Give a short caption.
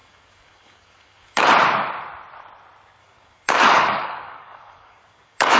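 FN Five-seveN MkII pistol firing 5.7x28mm rounds.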